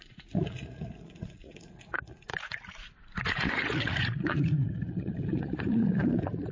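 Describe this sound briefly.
Underwater water noise picked up through an action-camera housing: sloshing and gurgling with scattered clicks and knocks.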